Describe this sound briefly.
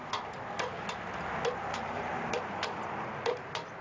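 Pogo stick bouncing steadily on pavement.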